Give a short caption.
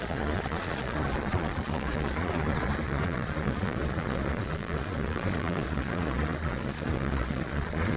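Steam-hauled train running, heard out of a carriage window: a steady rush of wind on the microphone over the rumble of the coach's wheels on the rails.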